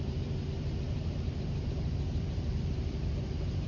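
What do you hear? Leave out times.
Steady drone of a helicopter's engine and rotors, heard from inside the cabin, holding an even pitch and level throughout.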